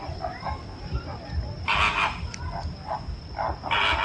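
A flock of flamingos calling: loud honking calls about every two seconds, with shorter, softer calls between them.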